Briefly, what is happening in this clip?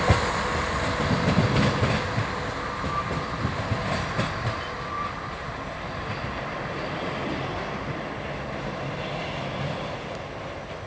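SNCF X 73500 single-car diesel railcar passing by, its diesel engine running and its wheels clacking over the track.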